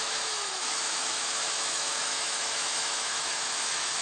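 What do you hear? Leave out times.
Electric drill, mounted horizontally as a mini lathe, running steadily with a whine. It sands wood against a disc in the chuck and bores into a wood block.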